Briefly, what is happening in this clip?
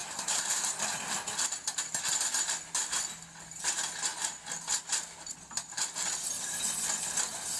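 Kobelco SK140 hydraulic excavators working broken rock: diesel engines running under load, with the clatter of stones against a steel bucket and the pounding of a hydraulic breaker on rock.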